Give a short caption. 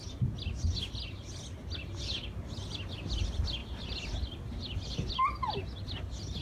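Many small birds chirping rapidly and continuously.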